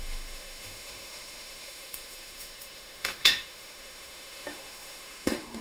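Mixed vegetables sizzling in a steel pot as a spoon stirs them, with sharp clanks of the spoon against the pot about three seconds in. Near the end a steel lid clatters onto the pot.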